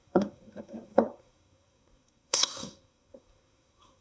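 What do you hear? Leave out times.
Aluminium can of carbonated soft drink being handled with a couple of light knocks.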